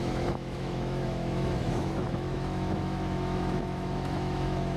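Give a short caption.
Side-by-side UTV engine running at a steady pitch while driving along a dirt trail, heard from inside the open cab, with occasional knocks and rattles.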